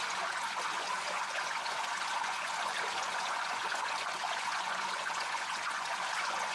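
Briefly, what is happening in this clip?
Shallow water flowing over rocks, a steady babbling trickle full of small splashes.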